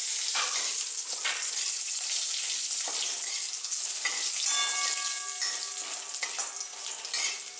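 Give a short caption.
Whole spices (dried red chillies, bay leaves, cloves, cinnamon and green cardamom) sizzling in hot mustard oil in a kadai, with a metal slotted spatula scraping the pan as they are stirred.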